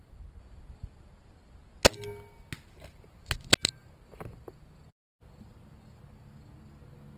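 Compound crossbow firing a bolt: one loud, sharp crack of the string release about two seconds in, with a short ring, followed by a few lighter clicks and knocks.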